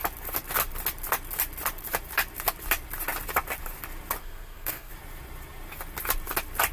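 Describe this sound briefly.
A tarot deck shuffled by hand.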